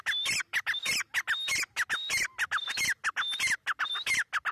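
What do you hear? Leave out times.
Grey francolin calling.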